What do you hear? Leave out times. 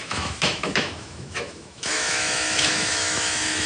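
A few handling knocks.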